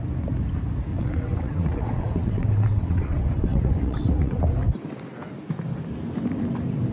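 Footsteps on pavement, a run of short, fairly regular steps, over a low rumble on the microphone that drops away about four and a half seconds in.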